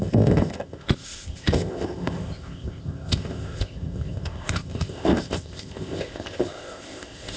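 Irregular knocks, clicks and a few heavier thumps on a car body, heard muffled from inside the car, as a kayak is lifted and worked onto the roof.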